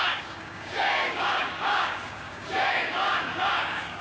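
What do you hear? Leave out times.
A large crowd of protesters shouting together in unison, the chant coming in short, repeated rhythmic bursts.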